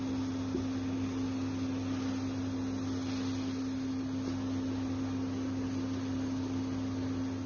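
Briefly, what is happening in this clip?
Grated apple and sugar simmering into jam in a nonstick pan.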